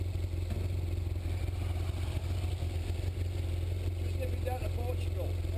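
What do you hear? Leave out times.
Motorcycle engine idling steadily at the handlebars.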